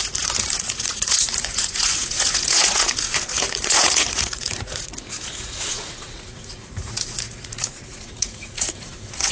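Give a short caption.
Foil trading-card pack wrappers being torn open and crinkled while the cards are shuffled in hand, in irregular bursts of crisp rustling.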